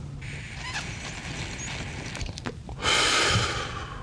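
A person draws in a long, faint drag of cannabis smoke, then breathes it out in a breathy exhale about three seconds in.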